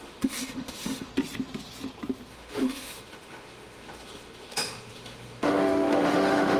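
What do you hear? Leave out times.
Thick ice cream base poured from a plastic jug into a batch freezer's hopper, with a silicone spatula scraping and knocking against the jug and the steel.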